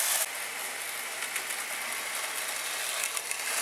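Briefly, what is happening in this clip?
Three-rail O-gauge model train running on metal track, its motor and gears whirring and its wheels rattling on the rails.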